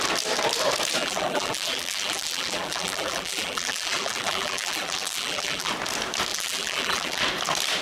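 Many hands clapping and slapping chests together in a fast, dense rhythm, body percussion from a row of kneeling dancers.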